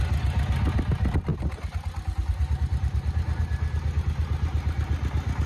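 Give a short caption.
The 24-horsepower single-cylinder diesel engine of a three-wheeled công nông farm truck, running close by with a fast, even chugging while the truck creeps along.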